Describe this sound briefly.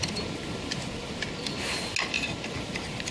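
Scattered light metallic clicks and taps of a hand driver working the screws on the steel arms of a shaper gear cutter.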